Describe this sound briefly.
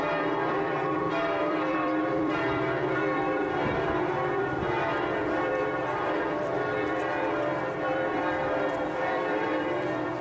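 The bells of Notre-Dame de Paris cathedral pealing together: many overlapping bell tones ringing on in one continuous loud wash.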